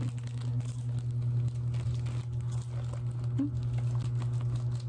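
Rapid crackling, crunching and rustling close to the microphone as two people hurriedly chew chocolate-coated marshmallow snacks and handle the wrappers. A steady low hum runs underneath.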